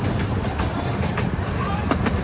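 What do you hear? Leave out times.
A 12-inch gauge miniature railway train running along its track, heard from an open passenger carriage: a steady low rumble of wheels on rails with frequent light clicks.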